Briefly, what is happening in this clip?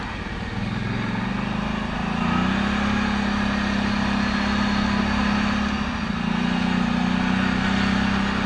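ATV engine running while the quad is ridden along a dirt trail.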